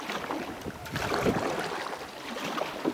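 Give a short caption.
Double-bladed kayak paddle dipping and pulling through the water, stroke after stroke.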